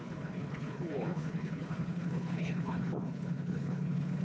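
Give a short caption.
Steady low drone of a tour coach's engine and road noise, heard from inside the passenger cabin while it drives along.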